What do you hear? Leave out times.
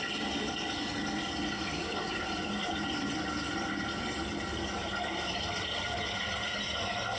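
Kitchen tap running into a stainless steel sink while a pot is washed by hand.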